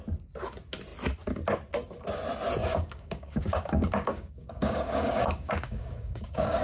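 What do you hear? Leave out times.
Civivi Badlands Vagabond pocketknife slicing through one layer of cardboard in about half a dozen strokes. Each stroke is a rasping scrape that ends in a sharp crack as the cardboard parts.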